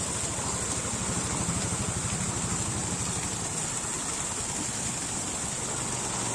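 A motor vehicle engine idling, with a fast even pulse low down that is strongest in the first half, over a steady high-pitched hiss.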